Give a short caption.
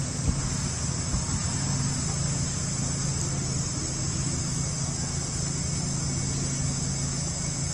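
Steady high-pitched chorus of insects from the surrounding forest.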